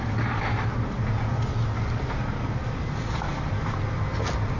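Steady low hum of idling vehicle engines at a truck-stop fuel island, with faint footsteps on a concrete walkway.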